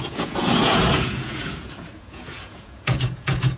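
Smith Corona Corsair Deluxe portable typewriter being typed on: a quick run of sharp keystroke clicks, about three or four a second, starts about two and a half seconds in, as the machine is tried out after a space bar repair. A soft rustling swell comes about half a second in.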